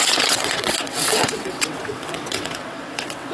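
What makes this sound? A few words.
card pack wrapper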